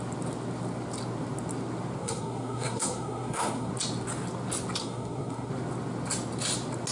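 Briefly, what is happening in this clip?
A person eating turkey neck by hand: scattered short, wet mouth smacks and sucking clicks as meat is pulled off the bone.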